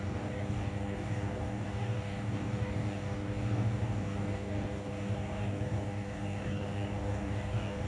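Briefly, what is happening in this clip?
Steady electrical hum of high-voltage substation equipment: a low drone with several even, unchanging overtones over a constant low rumble.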